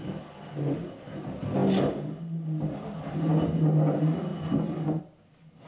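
A chair dragged across wooden floorboards, scraping with a low, steady drone, with a knock about one and a half seconds in; the scraping stops shortly before the end.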